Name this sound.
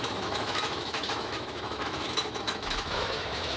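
roller coaster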